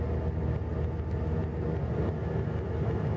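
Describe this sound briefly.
Airbus A320's IAE V2500 turbofan heard inside the cabin from a seat beside the engine during the initial climb after takeoff. It is a steady, even drone with a few constant tones running over it.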